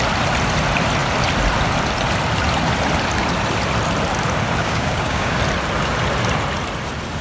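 Steady rush of a flowing river, an even hiss that grows a little quieter about six and a half seconds in.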